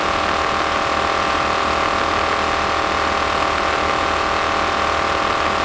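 Steady drone of an RV-9A light aircraft's piston engine and propeller in cruise flight, even and unchanging throughout.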